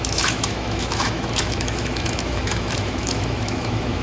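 Foil wrapper of a Panini Select basketball card pack being torn open and handled, giving scattered crinkling crackles and a few sharp ticks over a low steady hum.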